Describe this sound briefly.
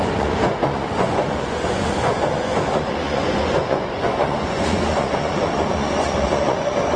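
Osaka Midosuji Line 21 series subway train accelerating away from a station.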